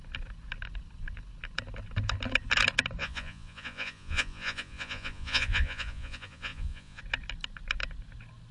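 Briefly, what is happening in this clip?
Four-wheel-drive vehicles running on a sandy track: a steady low engine and wind rumble, with many sharp clicks and rattles throughout.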